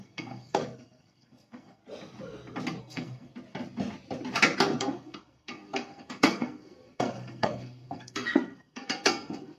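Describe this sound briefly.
Screwdriver and metal parts clicking and clattering as a microwave oven's magnetron is screwed onto its sheet-metal mounting bracket. The knocks come irregularly.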